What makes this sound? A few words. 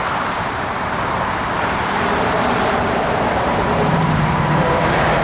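road traffic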